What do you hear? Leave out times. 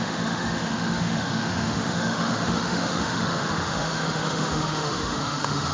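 Lincoln Navigator stretch limousine's 5.4-litre V8 idling steadily.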